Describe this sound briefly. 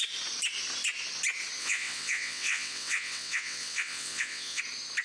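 Rainforest ambience.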